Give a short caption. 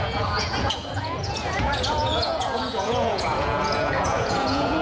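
A basketball bouncing on a hardwood gym floor during play, with players' voices calling out, heard in a large indoor sports hall.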